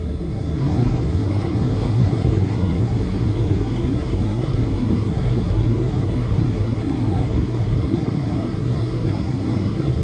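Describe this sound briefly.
Steady engine and airflow rumble of a jet airliner climbing after takeoff, heard inside the cabin.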